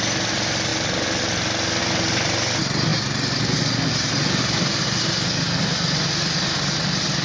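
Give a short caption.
Small petrol engine of a walk-behind two-wheel tractor running steadily, driving a rotary sweeper brush over tarmac.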